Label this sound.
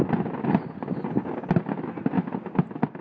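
fireworks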